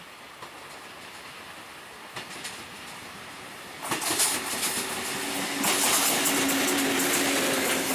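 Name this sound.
freight train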